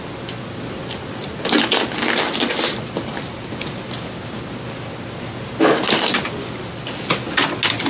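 Scattered rustling, clicking and knocking as a ferret scrambles over a fabric backpack and onto a desk, in two bursts about one and a half seconds in and again about five and a half seconds in.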